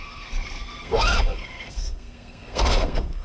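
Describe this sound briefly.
Electric motor and geartrain of a 1/10-scale RC rock crawler whining under throttle on a dirt climb, the pitch wandering up and down with speed.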